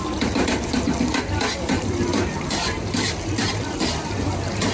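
Steel tongs clicking and scraping against a non-stick electric frying pan as pan-fried dumplings are turned, in quick, irregular clicks over a steady hiss of frying.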